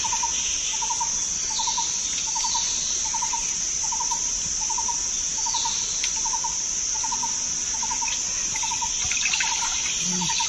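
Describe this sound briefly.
Forest-stream ambience.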